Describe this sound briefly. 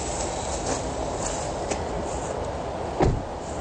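A steady low rumble of outdoor background noise.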